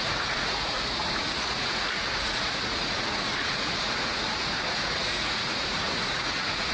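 Sawmill machinery running steadily: a loud, even noise with a constant high hiss and a faint clack about two seconds in.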